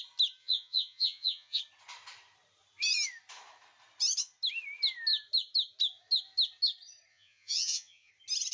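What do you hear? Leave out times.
Caged kinoi songbird singing.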